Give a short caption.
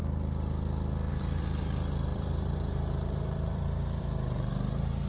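Argo eight-wheel amphibious ATV's engine running steadily as the machine drives through the pond water.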